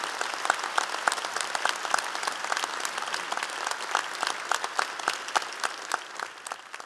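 Large audience applauding, a dense patter of many hands clapping that fades away near the end.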